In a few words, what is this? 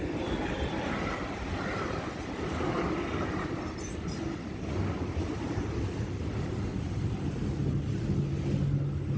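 train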